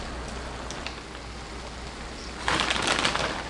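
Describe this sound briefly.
Ramen noodles in a creamy sauce sizzling and bubbling in a pan.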